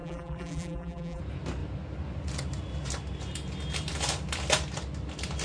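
A plastic packet being handled off-camera, crinkling and rustling in short bursts from about halfway through, over a steady low hum.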